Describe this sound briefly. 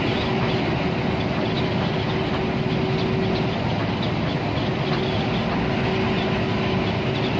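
Steady engine drone and road noise heard inside a coach driving along a highway.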